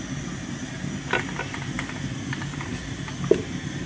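Tomatoes and onions frying in oil in a metal pot, stirred with a wooden spoon: scattered small ticks and one sharp knock about three and a half seconds in, over a steady low hum.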